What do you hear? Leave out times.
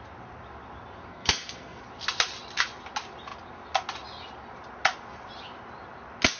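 Camera shutter clicking during a photo shoot: sharp single clicks at an irregular pace, sometimes two or three in quick succession, over a steady background hum.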